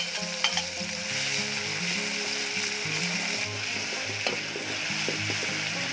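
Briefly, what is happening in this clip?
Eggplant slices and tomato-chili sauce sizzling as they are stir-fried in an iron wok, with a metal spatula now and then scraping and clanking against the pan.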